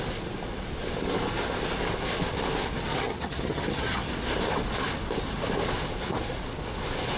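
Cotton fabric rustling and crumpling as a fabric basket is handled and turned the other way out, its corners pushed through, with a few soft knocks, the clearest about two thirds of the way through.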